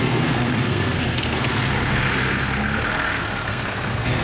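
Land Rover 101 Forward Control's engine running steadily at low revs under way, easing off slightly about three seconds in.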